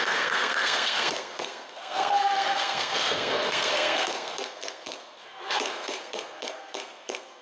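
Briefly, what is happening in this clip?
Airsoft guns firing.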